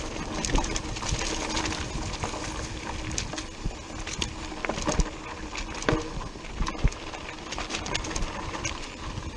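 Mountain bike rattling over a rocky, leaf-covered dirt trail: tyres crunching over loose stones, with sharp knocks and clatters as the bike hits rocks and bumps, and wind rumbling on the microphone.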